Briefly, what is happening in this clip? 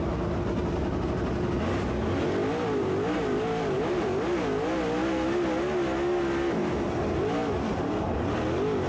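Dirt late model race car engine running hard on a dirt track, its pitch rising and falling over and over as the throttle is worked on and off.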